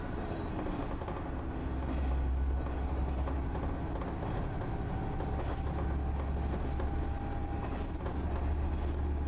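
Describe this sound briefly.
Diesel railcar running along the line, heard from inside the car. A low engine drone carries a faint tone that rises slowly in pitch.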